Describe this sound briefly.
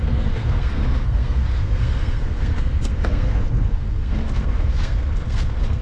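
Heavy wind rumble on the microphone of a mountain bike ridden along a trail, with frequent knocks and rattles from the bike over the ground.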